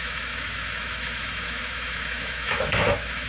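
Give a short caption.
Bean sprouts and vegetables sautéing in an oiled skillet, a steady sizzle. A few sharp knocks cut through it.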